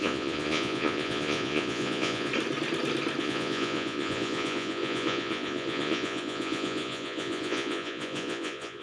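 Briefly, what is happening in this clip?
Domestic sewing machine running, stitching a seam with a fast, even clatter.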